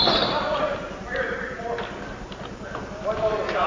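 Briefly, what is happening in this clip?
Gymnasium sound of a basketball game in play.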